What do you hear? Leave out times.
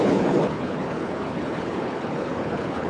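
Odakyu Line electric commuter train at the platform, running loud, with a motor whine rising in pitch as it gets under way.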